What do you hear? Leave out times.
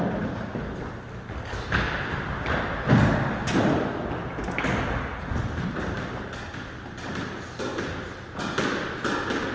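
Squash ball being hit back and forth.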